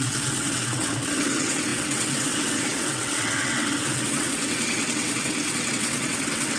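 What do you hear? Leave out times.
Electric hand mixer running steadily, its beaters whisking cake batter in a stainless steel bowl.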